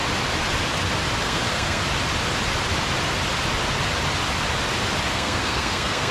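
Small waterfall pouring over rocks and splashing close to the microphone: a steady, loud rush of falling water.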